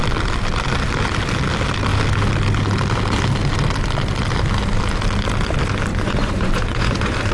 river Drava, Loka - rain, umbrella, drops
changed river morphology; strong flow of water has closed the way to the gravel bars